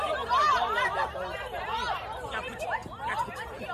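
Several people's voices talking over one another in an agitated group, too overlapped to make out words.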